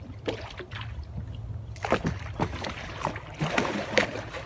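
Pond water splashing and sloshing around a floating wheelbarrow tub as it is pushed along with a stick and rocks under the rider's weight. The splashes are scattered at first and come thick and fast from about two seconds in.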